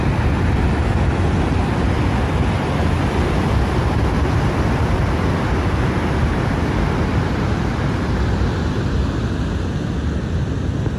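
Ocean surf breaking offshore and washing up the beach: a steady rush of noise with a low rumble underneath, easing slightly in the last few seconds.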